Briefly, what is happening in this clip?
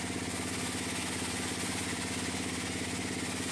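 A band sawmill running steadily: a constant machine hum.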